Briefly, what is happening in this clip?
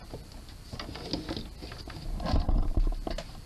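Handling noise from a fishing rod and spinning reel being moved about on a wooden desk.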